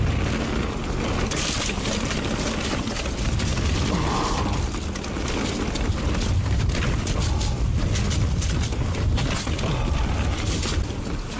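Mountain bike riding down a rocky trail: a steady run of knocks and rattles as the wheels hit rocks, under a constant low rumble of wind on the chest-mounted camera's microphone.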